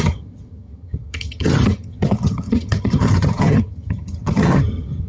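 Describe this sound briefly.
Packing tape on a cardboard carton being slit along its seam with a pen tip and torn open, in a string of uneven scratchy rips.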